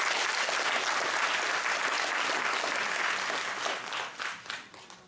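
Audience applauding. The clapping fades after about four seconds to a few scattered claps.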